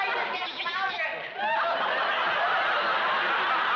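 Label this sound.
audience laughter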